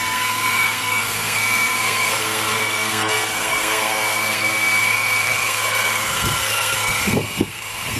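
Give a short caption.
Radio-controlled scale model EC135 helicopter hovering, its engine and spinning rotors giving a steady, high-pitched whine.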